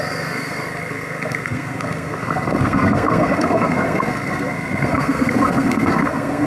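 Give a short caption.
Scuba regulator breathing underwater.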